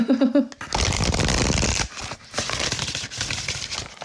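A short laugh, then a deck of oracle cards being shuffled by hand: a dense burst of riffling about a second in that lasts about a second, followed by lighter, crackly shuffling.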